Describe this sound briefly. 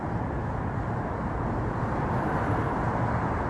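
Outdoor vehicle and traffic noise.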